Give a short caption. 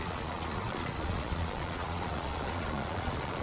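Steady splashing and trickling of water in a pond crowded with turtles.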